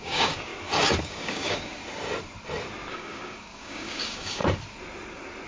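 Handling noises from a model Huxtable hot-air (Stirling) engine being turned around on a wooden workbench: a string of short scrapes and light knocks, then one sharp knock about three quarters of the way through as its metal base comes down on the wood.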